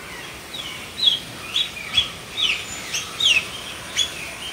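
Birds calling in trees: a quick series of about eight short, high chirps, each sliding downward in pitch, over about three seconds.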